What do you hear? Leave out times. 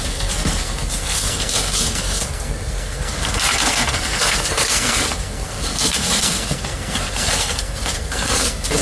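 Large banana leaves rustling and flapping in bursts as they are lifted and pulled off a bamboo slat rack.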